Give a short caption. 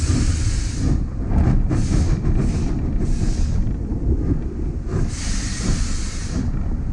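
Ex-South African Railways 24 Class Berkshire (2-8-4) steam locomotive under way, heard from its tender: a steady heavy rumble from the running gear and exhaust.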